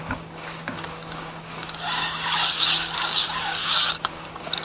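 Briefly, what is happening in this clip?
Spinning reel working under the load of a large hooked salmon.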